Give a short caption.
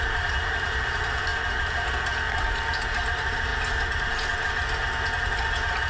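KitchenAid stand mixer motor running steadily with a Kenome meat grinder attachment, grinding chunks of venison as they are pressed down the feed tube: a constant whirring hum.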